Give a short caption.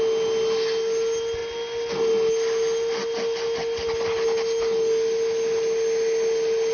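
Milwaukee M18 cordless wet/dry vacuum running with a steady whine while its hose nozzle sucks sawdust and small debris out of drilled holes.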